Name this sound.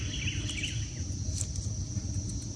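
bird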